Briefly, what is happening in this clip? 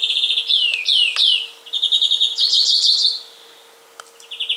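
A songbird singing in three phrases, each a fast trill broken by a few quick down-slurred notes: two long phrases.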